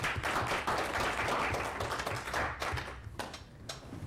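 Applause from a small group of people: many hands clapping together, thinning out to a few last single claps near the end.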